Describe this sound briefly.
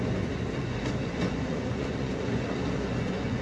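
Vintage railway speeder car travelling along the track: its small engine runs steadily under the clatter of the wheels on the rails.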